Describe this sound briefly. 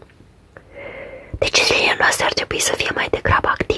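A woman reading aloud in a hoarse whisper, her voice reduced by severe laryngitis.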